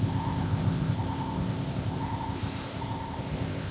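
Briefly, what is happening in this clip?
Outdoor insect ambience: a steady high-pitched insect drone.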